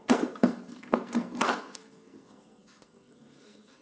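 Hard plastic tool cases being shifted and handled on a tiled floor: several sharp knocks and a scrape in the first two seconds, then faint handling noise.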